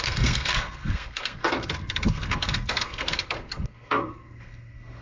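Heavy steel chain clattering and rattling for nearly four seconds as it is hauled around a steel truck chassis rail, then a single short metallic knock about four seconds in.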